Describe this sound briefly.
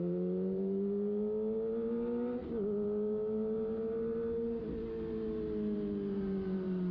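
Kawasaki Ninja ZX-25R's 250 cc inline-four, on an open aftermarket exhaust with the dB killer out, running at part throttle. The engine note sinks slowly, stepping down at a couple of short breaks.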